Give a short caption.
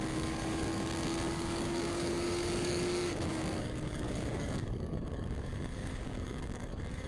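2003 Yamaha R1's inline-four engine at racing speed, heard from the bike itself.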